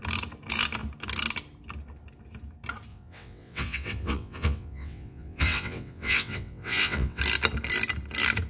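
Hand socket ratchet clicking in quick back-and-forth strokes, about three a second, as it turns out the cover-plate bolts of an EZGO golf cart's CVT drive clutch. It pauses for a couple of seconds about one and a half seconds in, then starts again.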